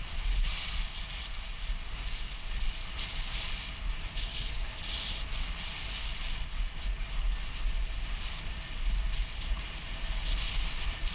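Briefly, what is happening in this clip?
Mountain bike riding a gravel trail, heard from a camera on the bike or rider: wind buffeting the microphone with a steady rumble, and tyre-on-gravel and bike rattle noise.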